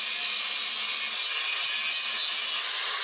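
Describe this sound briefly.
Angle grinder's abrasive disc cutting into the high-carbon steel of an old metalworking file, a loud, steady high-pitched grinding whine that runs without a break.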